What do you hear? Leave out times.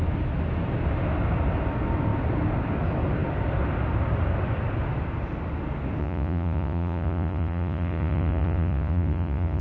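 Airbus A380's four Rolls-Royce Trent 970 turbofans running, heard from a distance as a steady low rumble with a faint whine coming and going above it.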